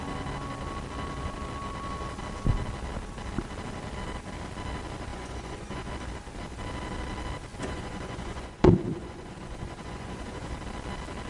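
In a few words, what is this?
background noise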